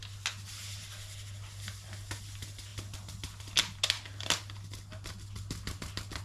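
Foil yeast sachet crinkling as it is shaken and tapped to empty the yeast into a jug of warm water: scattered sharp crinkles and ticks among quieter rustling, a louder cluster about three and a half seconds in.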